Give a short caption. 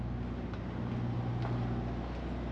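Steady low machine hum, like a running air-conditioner or fan unit, with a few faint knocks.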